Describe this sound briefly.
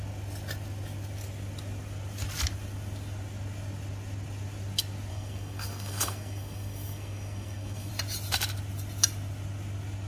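Scattered clicks and knocks of the hard plastic housing and metal parts of a Toshiba e-Studio printer fuser unit being handled, over a steady low hum.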